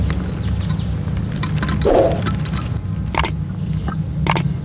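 Chilli oil being poured from a plastic bag through a small tea sieve and plastic funnel into a glass bottle: faint pouring and handling, with one low thump about two seconds in and a few light clicks later on.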